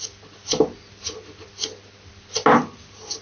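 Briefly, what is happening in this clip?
Gloved fingers handling a wooden trowel handle and working filler paste onto it: scattered small clicks and rubbing sounds.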